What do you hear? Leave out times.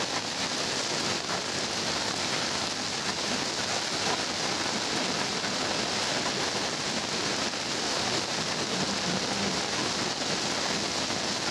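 Heavy rain falling steadily on the ground, roofs and puddles, a dense even noise without a break.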